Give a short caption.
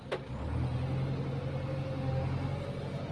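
JCB 3CX backhoe loader's diesel engine running, heard from inside the cab.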